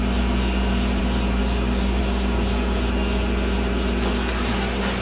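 Steady low hum under a constant hiss, with no distinct events: room tone.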